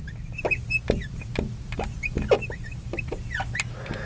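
Marker writing on a glass lightboard: a run of short, scratchy strokes and taps with brief high squeaks as the tip drags across the glass.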